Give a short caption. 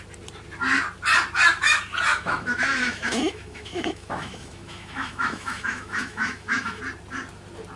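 Animal calls in quick runs of short, squeaky notes, repeating on and off.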